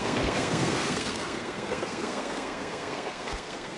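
Sea waves washing against a rocky shore: a surge swells over the first second or so, then settles into a steady wash.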